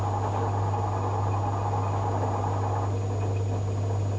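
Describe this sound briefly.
Zanussi FJ1093 Jetsystem front-loading washing machine in the wash phase of a cotton cycle. Its motor turns the drum as the wet laundry tumbles and water sloshes, over a steady low hum.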